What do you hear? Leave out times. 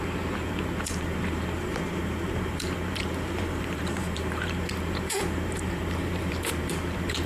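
Close-up mouth sounds of someone licking and eating a chocolate-and-almond-coated ice cream bar: scattered short wet lip smacks and clicks.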